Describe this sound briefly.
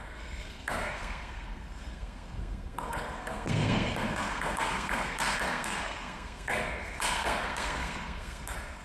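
Table tennis ball clicking off paddles and the table in quick, uneven exchanges during rallies.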